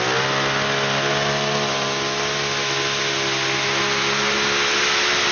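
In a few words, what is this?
tractor engine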